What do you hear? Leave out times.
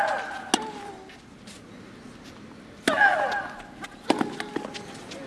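Tennis rally from a match broadcast: sharp racket-on-ball strikes, about five of them, with a loud high-pitched shriek from the hitting player on two shots.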